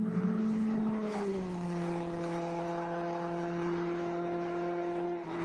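Open-cockpit sports-racing car's engine running hard as the car goes by, a loud steady note that drops in pitch about one and a half seconds in and then holds as the car pulls away, dropping again near the end.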